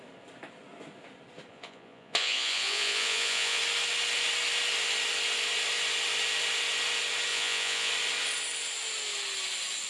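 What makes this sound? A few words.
angle grinder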